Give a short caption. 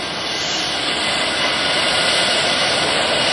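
Jet aircraft engine noise.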